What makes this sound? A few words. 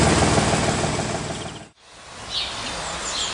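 forklift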